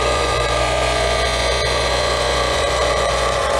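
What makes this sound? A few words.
espresso machine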